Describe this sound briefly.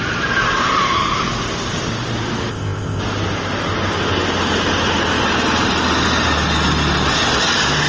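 Car driving: engine running with road noise.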